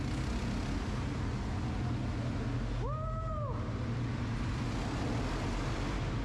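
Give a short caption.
ATV engine running steadily under way.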